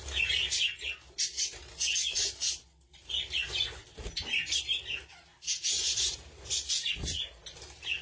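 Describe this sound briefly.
Budgerigars chattering.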